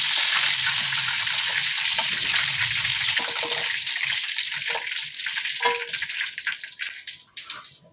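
Chicken frying in hot oil in a wok, a steady sizzle that thins out and fades over the last few seconds as the pieces are lifted out. A few light clicks of metal tongs against the wok and plate come near the end.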